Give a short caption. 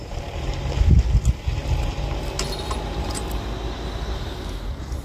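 Low wind rumble on the microphone with scattered clicks and clinks of handled fishing tackle, as a tangled line snagged on a rock is worked from the rod.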